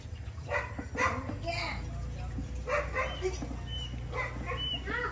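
A dog barking several times in short barks, over a steady low hum.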